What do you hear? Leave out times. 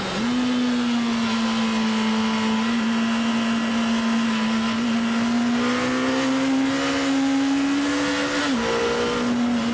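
Honda CBR Fireblade's inline-four engine heard onboard at track speed under heavy wind noise.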